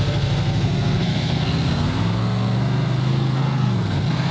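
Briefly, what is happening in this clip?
Rock crawler buggy's engine held on the rev limiter under load on a steep climb, with a fast pulsing note.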